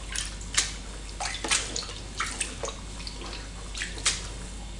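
Soapy water splashing and dripping in a plastic washing-up bowl as hands press a knitted wool jumper down to soak it: quiet, irregular small splashes and drips.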